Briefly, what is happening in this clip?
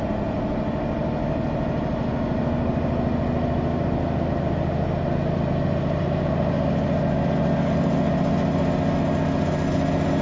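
Diesel engine of a Mercedes-Benz Citaro G articulated bus, a six-cylinder Daimler OM 457 hLA, running steadily as the bus drives.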